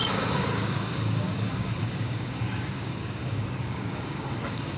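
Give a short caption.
Steady low rumble of a motor vehicle.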